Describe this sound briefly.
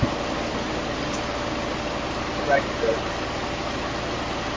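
Carlisle CC glassworking torch burning with a steady hiss as borosilicate glass is melted in its flame.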